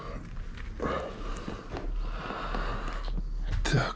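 Rustling and shuffling noise from someone moving about the room, with a sharp knock just before the end.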